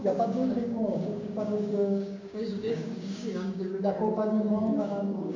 Chaumont-Gistoux, Belgique - Colloquium
A conference is made about the enormous garbage deposits on the river banks in Brabant-Wallon district.